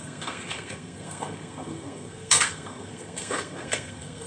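A few short clicks over a faint room background, the sharpest about halfway through and lighter ones following.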